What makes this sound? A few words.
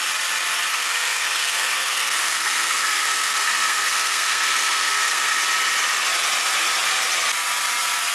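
power tool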